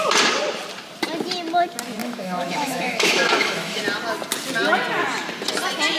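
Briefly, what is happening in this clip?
Several young children's voices chattering and calling out at play, broken by a few sharp clacks.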